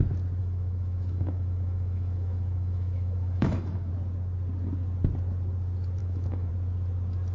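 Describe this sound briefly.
Japanese aerial fireworks shells going off.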